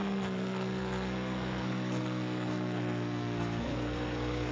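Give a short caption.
Racing motorcycle engine heard from onboard at race pace.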